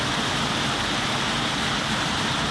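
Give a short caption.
Waterfall cascading over rock into a pool.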